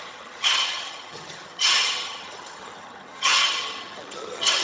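Barbell being lifted in repeated reps: four sharp hits, each with a short ringing tail, about one every second and a half.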